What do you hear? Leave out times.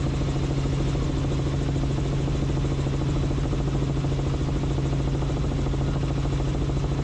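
Helicopter in flight, heard from the cabin: a steady engine and rotor drone with a constant low hum that does not change.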